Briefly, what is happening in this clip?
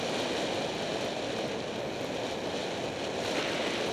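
Wind rushing over a Contour HD helmet camera's microphone during a fast bicycle descent: a steady, loud rush of air noise.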